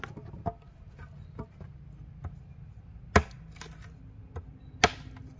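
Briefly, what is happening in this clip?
Machete blade chopping into a green bamboo pole: irregular sharp, woody knocks, a few of them much harder than the rest.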